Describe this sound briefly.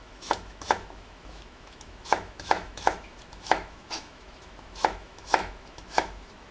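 Kitchen tap running hard into a stainless-steel basin while a burdock root is scraped clean with a knife under the stream.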